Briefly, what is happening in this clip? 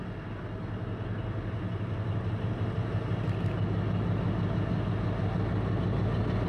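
Class 60 diesel locomotive with its eight-cylinder Mirrlees engine, hauling a loaded rake of oil tank wagons.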